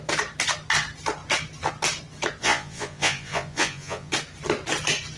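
A deck of oracle cards shuffled overhand by hand: faint, quick card flicks at about three or four a second, a little louder near the end.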